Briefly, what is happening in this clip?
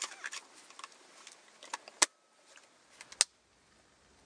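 Hands handling camera gear in a padded camera bag: clicks and small rattles as a battery holder and a Sony α900 camera body are handled and fitted, with rustling of the bag.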